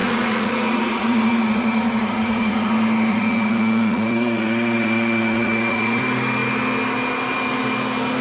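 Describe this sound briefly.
Vacuum cleaner running steadily.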